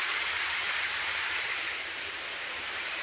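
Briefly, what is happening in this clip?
Model train, a set of EuroCity passenger coaches, running on the track.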